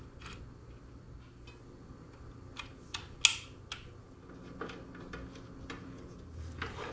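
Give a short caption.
Irregular clicks and taps as the buttons on a LiftMaster garage door opener's logic board are pressed while programming its travel limits.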